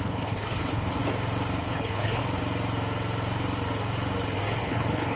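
Kymron RH14G one-ton mini excavator's small gasoline engine running steadily at working speed while the arm digs, its note dipping briefly a few times.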